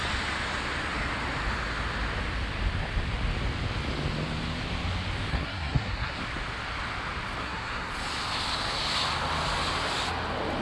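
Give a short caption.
Wind rumbling on the microphone of a camera carried on a moving bicycle, over a steady wash of road traffic from the avenue alongside.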